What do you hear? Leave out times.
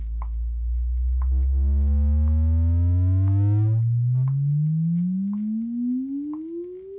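Test-record sine-tone sweep played from vinyl through loudspeakers.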